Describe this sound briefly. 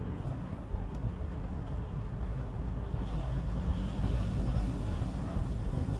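Landing craft running through heavy sea, a loud wash of waves and spray against the hulls.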